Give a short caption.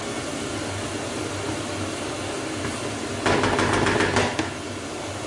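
Bulgur with fried onion and tomato hissing in a frying pan as a wooden spatula stirs it, with scattered scrapes and taps on the pan.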